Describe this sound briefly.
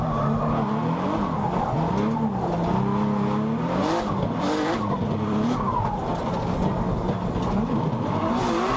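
Engine of a 1000 hp R35 Nissan GT-R D1GP drift car heard from inside the cabin, its revs rising and falling over and over through a drift run, with tyres squealing.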